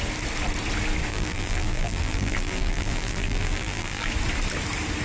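Wind buffeting the microphone, an uneven low rumble, with faint scattered ticks above it.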